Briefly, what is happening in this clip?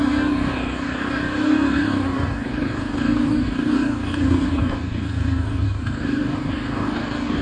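Dirt bike engine running steadily as the bike rides along a dirt trail, its pitch rising and falling a little with the throttle, over a low rumble.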